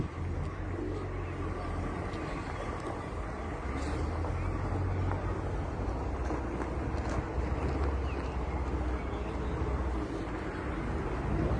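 Steady low rumble of outdoor street noise: vehicle engines and wind on the microphone. There is a short knock near the start.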